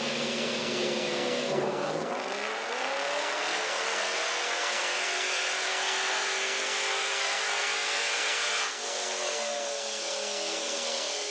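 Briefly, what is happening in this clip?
ProCharged LSX 376-B15 V8 in a C6 Corvette making a wide-open-throttle pull on a chassis dyno: the engine runs at a steady low speed.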